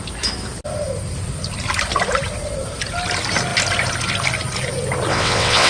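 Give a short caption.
Water sloshing and trickling, with many small sharp clicks and knocks throughout and a steady high-pitched hum.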